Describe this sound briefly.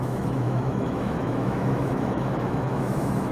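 Bombardier R142 subway cars running slowly along the track.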